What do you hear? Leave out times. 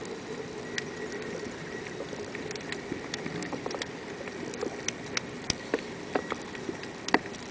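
Underwater ambience heard through a camera's waterproof case.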